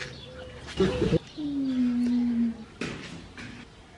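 A puppy whining: a quick rising yelp at the start, then one long whine held for about a second in the middle.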